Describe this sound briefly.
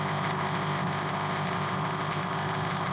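3D-printed winch's electric motor and nylon carbon-fibre worm-gear drive running steadily as it winds in the rope and lifts a 150-pound CNC table. Its hum shifts in pitch a few times.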